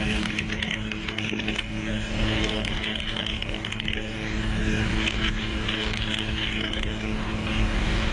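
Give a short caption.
Gyroplane's engine and pusher propeller running steadily, with wind noise over the airframe.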